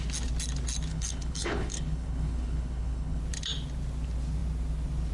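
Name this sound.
ratchet wrench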